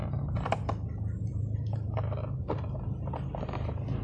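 Handling noise from a boxed model aircraft: scattered clicks, taps and scratchy rustles of fingers gripping and sliding along the box, the sharpest a little under a second in. A low steady hum runs underneath.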